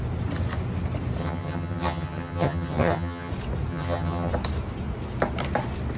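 A kitten's claws scraping and tapping on a corrugated cardboard scratcher in short, irregular scratches, bunched about two and a half seconds in and again around five and a half seconds in, over a low steady hum.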